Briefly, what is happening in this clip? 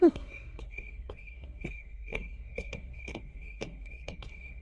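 Crickets chirping steadily in a fast, even pulse.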